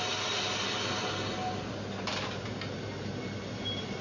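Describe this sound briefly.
Trains running on the line. It opens with a falling tone as one goes by.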